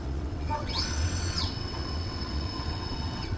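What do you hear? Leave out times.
CNC mill's stepper motor driving the table along an axis.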